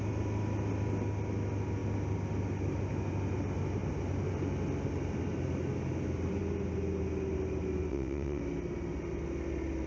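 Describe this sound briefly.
Triumph Tiger Explorer XRx's three-cylinder engine running under way, heard from the bike itself.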